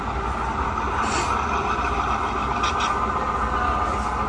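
Model train running along the track: a steady hum and rumble from the passing model diesel locomotives and hopper cars, with a couple of brief clicks from the wheels and track.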